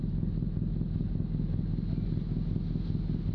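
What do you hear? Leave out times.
Steady low drone of a ship's engine running, with no change in pitch or level.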